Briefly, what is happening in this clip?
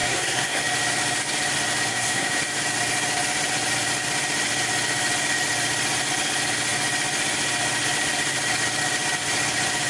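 Air compressor running steadily, a continuous motor hum with a low pulsing underneath.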